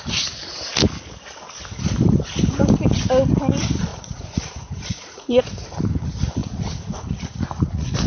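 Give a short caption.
Footsteps through dry grass.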